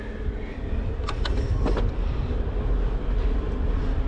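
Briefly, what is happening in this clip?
Wind rumbling on the microphone and tyre noise of a bicycle riding along a concrete path, with a few sharp clicks.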